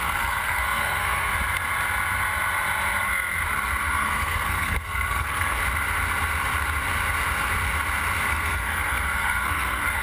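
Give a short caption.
Formula Vee race car's air-cooled Volkswagen flat-four engine running hard at racing speed, heard from on board. Its pitch rises and falls with throttle and gear changes.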